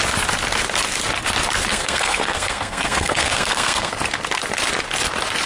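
Dense crinkling, crackling noise made of many small irregular clicks, a little quieter over the last couple of seconds.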